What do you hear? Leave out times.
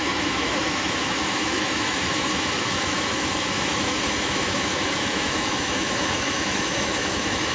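DRF air-rescue helicopter's turbine engines running on the ground with the main rotor turning: a steady turbine whine and rotor noise. A high whine slowly rises in pitch and the sound grows slightly louder as it spools up for take-off.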